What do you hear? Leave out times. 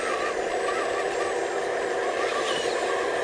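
Electric motor and gear drivetrain of a 1:10 scale RC Land Rover Defender crawler whining steadily as it creeps over rocks, the pitch wavering slightly with the throttle.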